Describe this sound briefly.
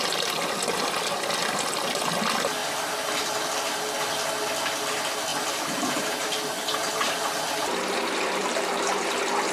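Water pouring through a PVC pipe into a plastic tote, a steady running and splashing. The sound shifts abruptly a few times.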